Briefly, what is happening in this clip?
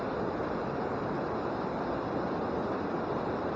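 Steady rush of water pouring over a small creek waterfall, an even, unbroken roar of falling water.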